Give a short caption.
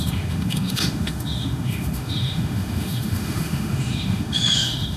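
Pocket knife whittling a small hardwood wedge: faint cutting with a few sharp clicks as the blade bites and slivers come away. Birds chirp faintly in the background.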